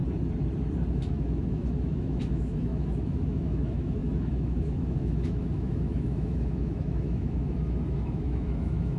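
Steady cabin noise of an Airbus A321 in flight, heard from a window seat beside the wing: the deep drone of its CFM56 turbofan engines and rushing air, with a few faint clicks.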